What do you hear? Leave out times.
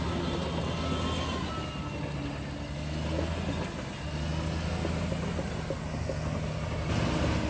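Shantui DH17 bulldozer's diesel engine running under load as it pushes mud.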